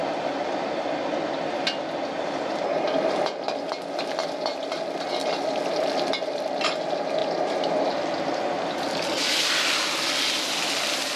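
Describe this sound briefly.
Gas wok burner running steadily under a carbon-steel wok, with a metal wok spatula scraping and clinking against the pan in scattered clicks.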